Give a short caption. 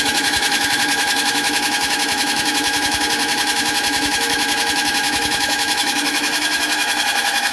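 Electric-motor-driven soybean splitting and dehulling machine running steadily: a constant hum of several held tones with a fast, even rattle.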